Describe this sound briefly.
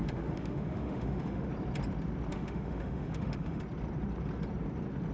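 Steady road and engine noise heard from inside a slowly moving car with the passenger window open, with scattered light clicks.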